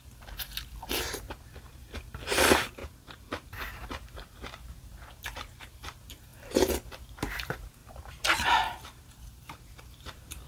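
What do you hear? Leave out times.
Instant bowl noodles being slurped and chewed.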